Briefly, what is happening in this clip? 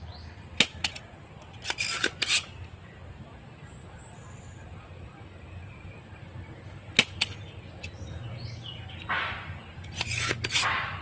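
Spring-loaded desoldering pump (solder sucker) firing on a circuit board's solder joints: several sharp snaps as the plunger is released, some in quick pairs.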